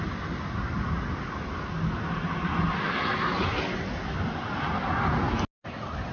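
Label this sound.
airliner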